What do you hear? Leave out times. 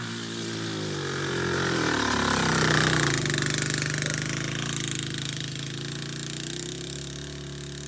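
Small 125 cc single-cylinder four-stroke ATV engine (KXD) revving hard under load on a steep dirt climb, its pitch rising and falling with the throttle.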